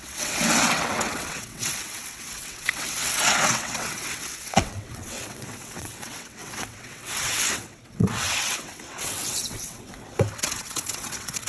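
Rubber-gloved hands squeezing and pressing sponges in thick white foamy cleaning paste: wet squelching and crackling foam, in several separate squishes with a few small clicks between.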